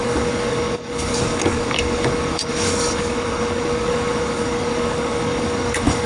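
Sharp clicks on a surge-test bench: a few clicks, the loudest a single snap a little under two and a half seconds in, then another short cluster of clicks near the end, over a steady faint electrical hum.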